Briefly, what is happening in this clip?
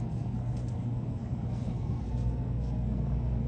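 Interior running noise of an N700 series Large A Shinkansen train rolling slowly alongside a station platform: a steady low hum.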